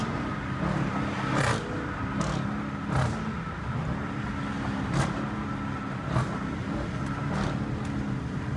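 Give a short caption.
Dodge Challenger R/T's 5.7-litre Hemi V8 heard from inside the cabin, running steadily while cruising in traffic.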